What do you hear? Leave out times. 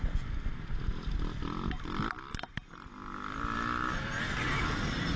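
Petrol dirtbike engines racing in a motocross pack.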